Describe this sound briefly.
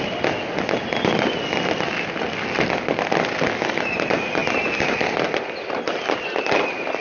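Many aerial fireworks and firecrackers going off at once: a dense, unbroken crackle of bangs and pops. A few faint drawn-out tones slide slowly down in pitch over the top.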